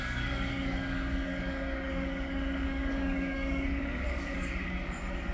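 Kobelco SK200 hydraulic excavator's diesel engine running under load as the machine digs and lifts a bucket of soil. A steady tone holds over the engine noise and drops away about three and a half seconds in.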